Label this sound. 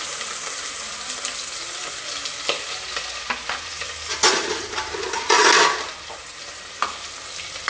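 frying onions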